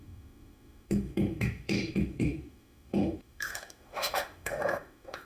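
Metal screw-top lid being twisted onto a small glass jar: a quick run of sharp clicks and knocks as the lid seats on the threads, then several rougher scraping turns.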